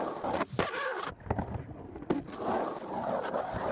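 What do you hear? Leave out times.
Skateboard wheels rolling over a concrete skatepark surface with a rough grinding rumble, broken by repeated sharp clacks and knocks of the board against the ground.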